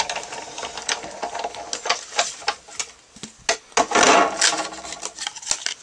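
Stampin' Up! Big Shot die-cutting machine being hand-cranked, rolling a sandwich of plastic cutting plates and a scalloped circle die through its rollers to cut cardstock: a dense run of clicks over a steady hum for about three seconds. Then a few separate clicks and a louder scrape of plastic about three and a half seconds in.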